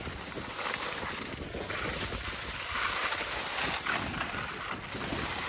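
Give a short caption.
Wind rushing over the microphone while skis hiss and scrape across groomed spring snow.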